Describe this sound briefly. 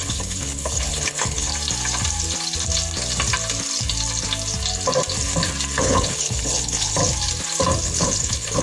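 Chopped garlic.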